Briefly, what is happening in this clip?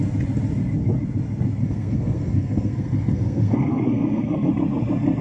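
Fishing boat's engine running steadily under way, a loud low drone, with a few brief clicks and knocks over it.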